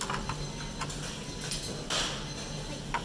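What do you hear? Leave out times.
Tableware clinking and knocking.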